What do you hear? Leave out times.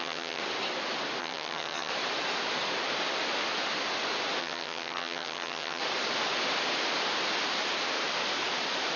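Ocean surf washing onto a sandy beach: a steady rushing of breaking waves.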